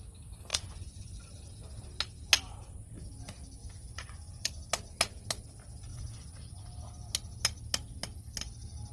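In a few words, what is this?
stone tapping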